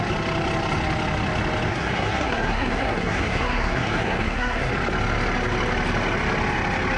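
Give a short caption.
Nissan Patrol 4x4's engine running steadily, with no clear rise or fall in pitch, as it tries to crawl up a rock obstacle.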